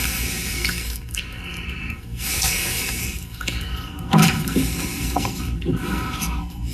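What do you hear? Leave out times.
Broth dripping and splashing as boiled chicken bones are lifted out on a wire skimmer and tipped into a metal bowl.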